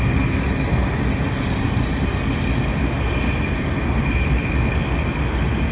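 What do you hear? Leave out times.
Freight train rolling slowly past: a steady low rumble of railcar wheels on the rails, with a thin steady high whine above it.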